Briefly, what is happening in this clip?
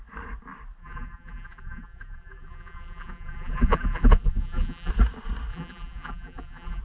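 Skis scraping and chattering over hard, wind-crusted snow while skiing downhill, with wind buffeting a body-worn camera microphone as a low rumble.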